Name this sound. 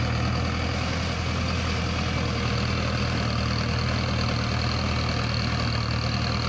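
tractor engine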